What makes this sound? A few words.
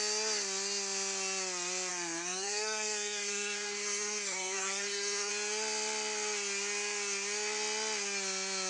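chainsaw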